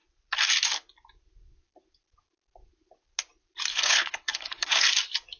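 Pencil strokes scratching across thin tracing paper on a light pad: four short scratchy strokes, two near the start and two near the end, with a single sharp tick of the lead in between.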